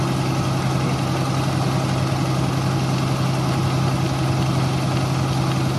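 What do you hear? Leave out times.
New Holland combine harvester running steadily as it unloads grain through its auger, with a Fiat 480 tractor's diesel engine idling alongside: a constant low engine drone with no changes in pace.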